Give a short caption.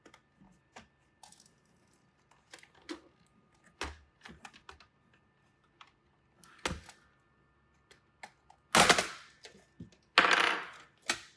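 Plastic snap clips on an HP Pavilion 15 laptop's case clicking and popping as a plastic pry tool works along the seam.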